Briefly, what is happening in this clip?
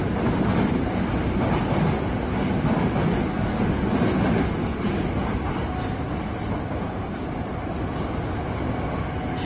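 Yokohama Municipal Subway 3000R-series train with Mitsubishi IGBT-VVVF drive, heard from inside the car while running underground.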